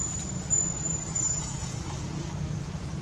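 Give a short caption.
Steady low rumble of an engine running nearby.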